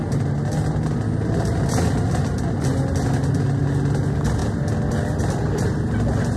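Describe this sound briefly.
Bus engine running as the bus drives along, heard from inside the cabin as a steady rumble with a note that steps up and down.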